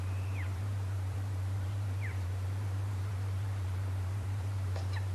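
A steady low hum runs under the nest-cam audio. Over it come three faint, short bird calls that slide down in pitch, about half a second in, midway and near the end.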